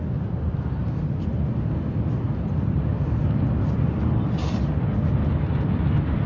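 Steady low rumbling noise that slowly grows louder, with a brief sharp crackle about four and a half seconds in.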